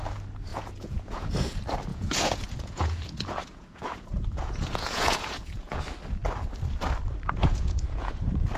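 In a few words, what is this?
footsteps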